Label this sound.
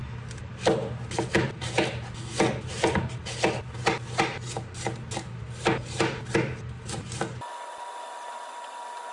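knife chopping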